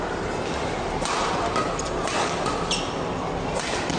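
Badminton rally: a shuttlecock struck by rackets with sharp cracks about a second apart, and one short shoe squeak on the court, over steady crowd noise.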